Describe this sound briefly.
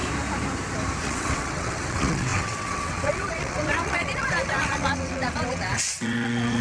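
Indistinct talking over the noise of a motor vehicle running close by on the road.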